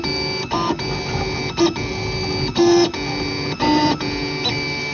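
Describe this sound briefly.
3D printer's stepper motors whining through print moves. The steady tones change from one move to the next.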